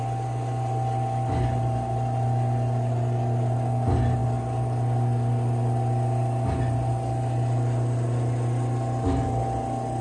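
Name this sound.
meat grinder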